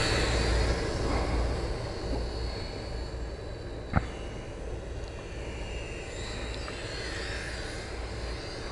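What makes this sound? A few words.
RC airplane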